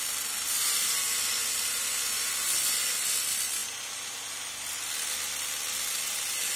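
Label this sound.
angle grinder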